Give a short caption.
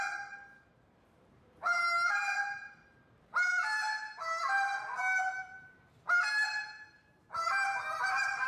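A goose call blown by a contest caller.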